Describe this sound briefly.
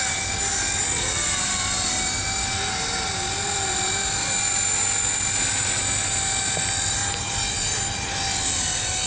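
Blade CP Pro 2 electric collective-pitch RC helicopter in flight, its motor and rotors whining steadily with small shifts in pitch as it manoeuvres.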